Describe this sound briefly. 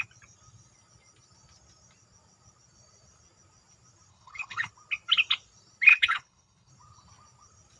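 A bulbul calls in short loud clusters of several quick notes.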